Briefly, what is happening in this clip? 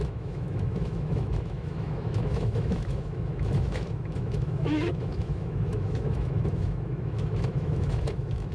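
Car interior road and engine noise at steady driving speed.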